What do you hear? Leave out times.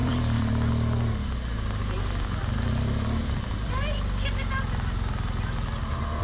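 BMW R1200GS flat-twin engine running as the motorcycle is ridden through town streets, its pitch shifting several times with the throttle.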